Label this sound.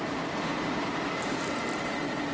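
passenger train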